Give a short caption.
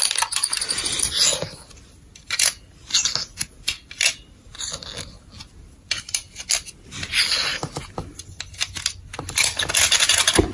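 Hard plastic clicks, snaps and rattles from a toy mini-disc shooter and its small plastic discs being handled and shot, coming in clusters with short gaps.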